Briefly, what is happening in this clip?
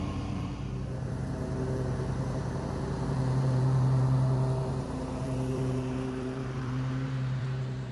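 Stand-on commercial lawn mower's engine running steadily under mowing load.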